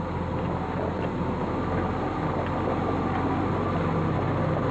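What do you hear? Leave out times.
Nissan Xterra engine running at low speed as the SUV crawls along a rough dirt trail.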